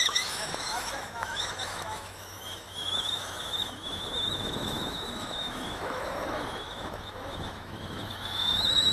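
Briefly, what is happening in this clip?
Dromida DB4.18 1/18-scale electric RC buggy driving on dirt and gravel: a weird high-pitched squeal that rises and falls with the throttle, over gravel crunching under the tyres.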